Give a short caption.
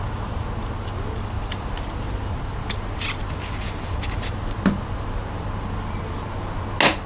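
Pliers closing a band clamp on the rubber intake boot of a BMW R1200GS throttle body: quiet working sounds.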